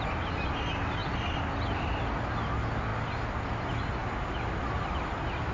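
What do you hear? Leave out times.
Rural outdoor ambience: many small birds chirping over a steady low rumble, with a faint distant engine hum coming and going.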